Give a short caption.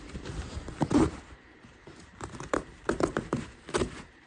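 Handling noises from a baby bassinet being assembled: fabric and padded mattress rustling and a fabric strap being fastened around the frame tube, with scattered clicks and knocks from the frame. The sounds come irregularly.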